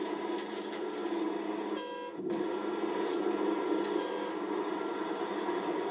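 Komatsu PC650-5 hydraulic excavator's diesel engine running steadily under load while it swings and dumps its bucket, heard dull and narrow through worn VHS tape. The sound breaks off for a moment about one and a half seconds in.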